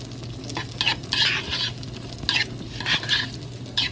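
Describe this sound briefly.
Spoon stirring and scraping through roasted zucchini and peppers in a bowl, in irregular strokes, over a faint steady sizzle of quesadillas frying on a griddle.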